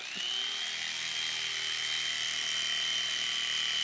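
Electric carving knife switched on: its motor whines up in pitch within a fraction of a second, then runs steadily with a high whine as the blades saw through a foam mattress.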